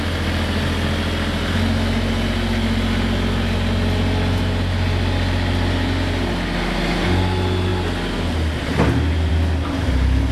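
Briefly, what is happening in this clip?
JCB 403 compact articulated wheel loader's diesel engine running, its speed shifting up and down as the machine works.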